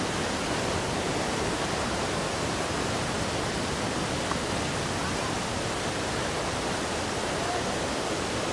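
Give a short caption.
Waterfall: a steady, even rush of falling water that keeps up without a break.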